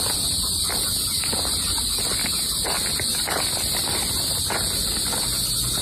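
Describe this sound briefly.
A steady, high-pitched chorus of summer insects in woodland, over irregular soft crunches and taps.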